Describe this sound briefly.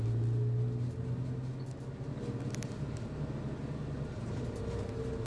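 Engine of a moving road vehicle running, heard from on board, its pitch rising and falling as it speeds up and eases off, over road noise.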